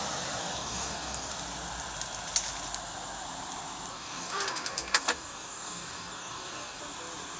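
Jeep Cherokee XJ's engine running at a steady low idle while the vehicle sits bogged in mud and water. A burst of noise at the very start fades over a couple of seconds, and a few sharp metallic clicks come about four and a half seconds in.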